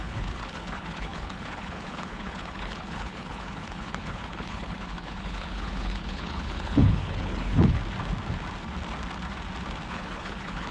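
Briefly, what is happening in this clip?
Rain and wet-road noise from a car driving in the rain.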